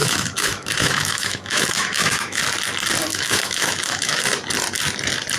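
Clear plastic bag crinkling in irregular crackly bursts, several a second, as hands squeeze and handle a banana squishy inside it.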